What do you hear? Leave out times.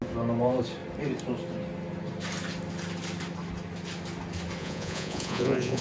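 A steady machine hum made of several even tones.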